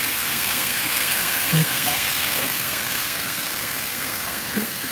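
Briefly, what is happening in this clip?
Flour-dredged mutton snapper pieces flash-frying in hot oil in a skillet, a steady hissing sizzle.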